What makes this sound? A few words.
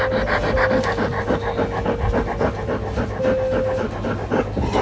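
dog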